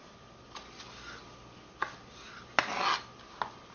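Chef's knife dicing a tomato on a cutting board: a handful of separate knocks of the blade on the board, with a louder scrape of the knife across the board about three seconds in.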